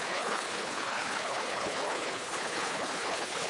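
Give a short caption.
Steady wash of splashing from freestyle swimmers, echoing in an indoor pool hall, with faint voices underneath.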